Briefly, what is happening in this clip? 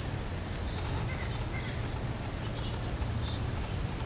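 Crickets and other insects trilling in a steady high chorus.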